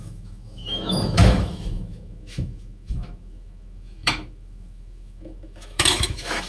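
A kitchen door or cupboard shuts with a single thump about one and a half seconds in. A few light clicks follow as a knife touches a plate.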